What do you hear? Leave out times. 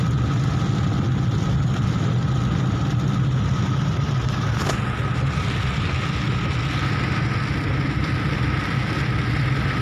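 Steady car cabin noise while driving on a rain-soaked road: a low engine and tyre hum with the hiss of rain and wet road.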